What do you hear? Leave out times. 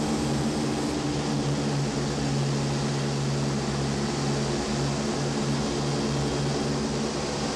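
The B-29 Superfortress's four Wright R-3350 radial piston engines and propellers running loudly, heard from inside the cockpit and nose.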